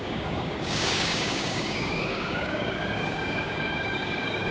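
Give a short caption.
Mumbai Metro train pulling out of a station.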